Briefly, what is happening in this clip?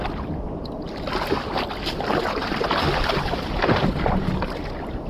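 Water splashing and sloshing around a fishing kayak, with wind on the microphone.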